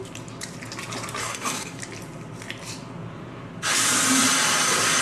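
A bathroom sink tap turned on full about three and a half seconds in, water running and splashing as the face is rinsed, cutting off suddenly about two seconds later. Before that, only faint clicks and rubbing.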